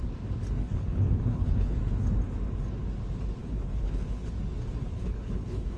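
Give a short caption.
A car's engine and tyres on wet tarmac, heard from inside the cabin: a steady low rumble, with a few faint knocks from the road.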